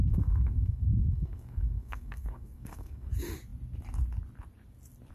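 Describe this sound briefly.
Footsteps walking through dry fallen leaves: irregular crunching and thudding steps, with a few pauses.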